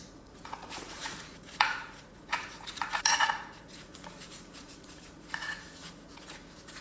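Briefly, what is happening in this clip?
Irregular metallic clinks and scrapes of a hand wrench on the bolt holding the crankshaft position sensor bracket on a Volvo B5254T engine as the bolt is loosened and taken out.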